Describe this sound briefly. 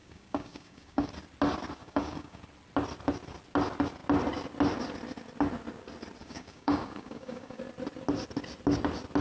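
Chalk writing on a blackboard: a long run of short, irregular taps and scratches as the letters are stroked out, with brief pauses between words.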